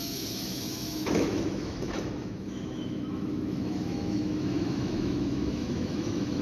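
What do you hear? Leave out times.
Berlin U-Bahn train at the platform.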